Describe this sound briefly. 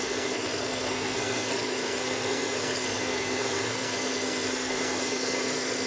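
3 HP mini rice mill running steadily while milling rice, its electric motor giving a constant hum over the even hiss and rattle of grain passing through the huller and out of the chute.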